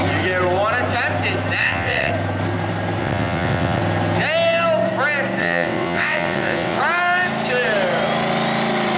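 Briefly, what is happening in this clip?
Modified semi-truck diesel engine under full load pulling a weight sled.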